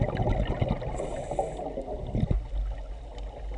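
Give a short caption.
Scuba regulator breathing heard underwater.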